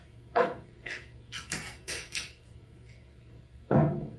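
Short clinks and knocks of a steel jigger and a glass rum bottle being handled and set down on a wooden table: a handful of sharp taps, with a louder knock about four seconds in as the bottle is put down.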